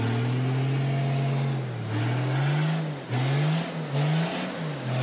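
Lifted 4x4 SUV's engine held at high revs, then revved up and down in a series of short surges as its mud tyres spin and fling mud while it climbs out of a deep muddy rut.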